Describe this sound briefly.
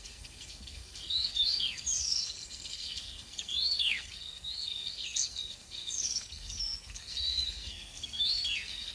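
Small songbirds calling.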